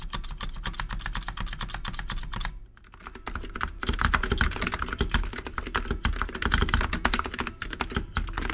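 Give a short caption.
Fast typing on Fujitsu tactile magnetic reed keyswitches (a Fujitsu N860 keyboard), a dense run of keystrokes with a very bassy sound.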